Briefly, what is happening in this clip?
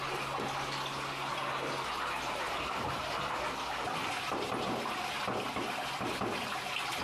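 Kitchen work sounds: water running and splashing, with metal bowls clinking and knocking now and then.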